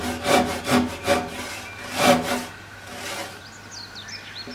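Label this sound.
hand saw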